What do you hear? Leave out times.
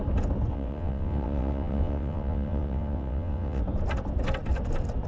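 Riding noise from a camera on a moving bicycle: a steady low rumble of wind and road noise.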